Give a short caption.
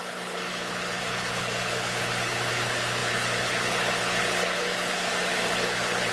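Craftsman 12-inch radial arm saw running steadily while wooden hive-frame top bars are fed through it to cut rabbets on their ends.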